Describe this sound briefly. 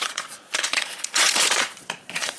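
Gold foil blind-bag pouch crinkling as it is crumpled and worked open by hand, in irregular bursts with short pauses.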